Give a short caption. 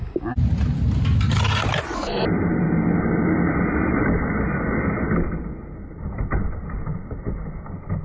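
Skateboard wheels rolling over concrete and brick pavers, a low rumble broken by a few sharp clacks of boards hitting the ground.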